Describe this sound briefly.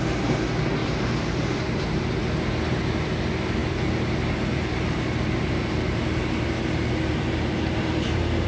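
Diesel engine of a self-loading grab lorry running steadily while it powers the hydraulic crane and grab bucket loading soil.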